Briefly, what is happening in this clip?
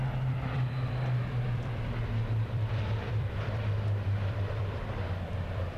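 C-130J Super Hercules four-engine turboprop transports passing overhead in formation. A loud, steady, low propeller drone slowly drops in pitch as they fly past.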